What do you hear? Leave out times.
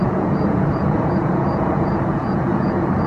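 Steady outdoor rumble of distant city traffic.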